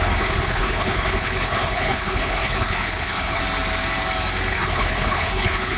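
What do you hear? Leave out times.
IMT 560 tractor's diesel engine running steadily under load while pulling a disc harrow, heard from inside the cab.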